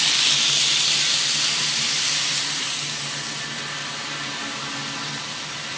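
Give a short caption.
Model trains running on a tabletop track layout: the rushing running noise of their wheels and motors swells and fades several times as trains pass close by, over a steady low hum.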